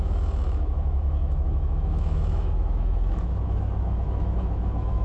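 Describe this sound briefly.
Front-load garbage truck's engine running with a steady low rumble, heard from inside the cab.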